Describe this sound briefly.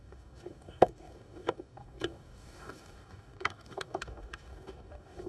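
Scattered light clicks and knocks of a screwdriver blade working at the plastic license plate lamp housing in a car's tailgate.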